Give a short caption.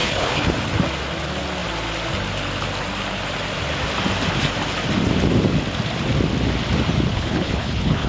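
A shallow rocky creek rushing steadily while a Toyota Tacoma pickup drives through it at low speed, its engine running under the water noise.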